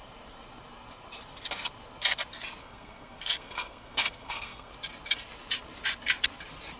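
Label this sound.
snake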